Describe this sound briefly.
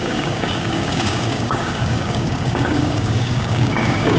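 Wooden spatula stirring fried paneer cubes into simmering spinach gravy in a pan, over a steady soft sizzle, with a few light taps and scrapes of the spatula.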